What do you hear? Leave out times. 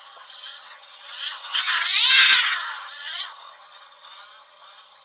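A flying insect buzzing close to the microphone, its pitch wavering up and down as it moves.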